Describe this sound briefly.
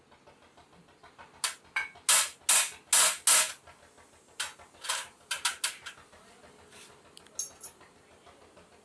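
Sharp metal taps and clinks in quick runs of several strokes with pauses between, as steel coil damper springs are fitted into the hub of a truck clutch disc.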